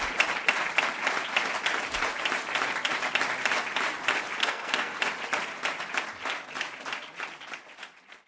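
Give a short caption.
An audience applauding.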